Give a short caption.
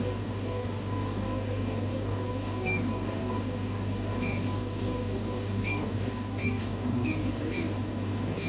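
Cornley K-Lite 3 electrolyte analyzer's keypad beeping at key presses: eight short, high beeps at uneven intervals as its menus are stepped through, over a steady low hum.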